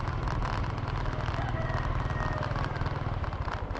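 Engine of a moving road vehicle running steadily, with an even low pulse.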